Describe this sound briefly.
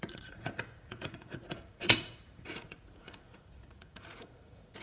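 The steel bolt of an M5 pump shotgun being fitted into the receiver and slid along it by hand: irregular small metal clicks and scrapes.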